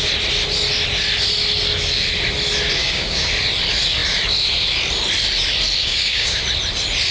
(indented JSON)
{
  "title": "Griūtys, Lithuania, a meadow soundscape",
  "date": "2021-06-03 18:15:00",
  "description": "birds feasting on freshly cut meadow grass, cars passing by on gravel road",
  "latitude": "55.46",
  "longitude": "25.64",
  "altitude": "130",
  "timezone": "Europe/Vilnius"
}